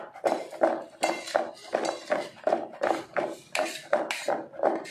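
Plastic box of cut lemon pickle being shaken to toss it, the lemon and chilli pieces knocking and sliding inside about three times a second.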